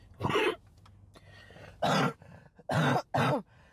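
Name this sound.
cough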